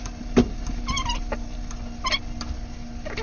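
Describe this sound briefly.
A metal spoon basting a T-bone steak with melted butter in a tilted frying pan: repeated clicks and scrapes of the spoon against the pan over butter sizzling gently on low heat.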